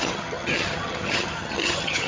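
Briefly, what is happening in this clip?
A person chewing raw cucumber, with irregular crisp crunches.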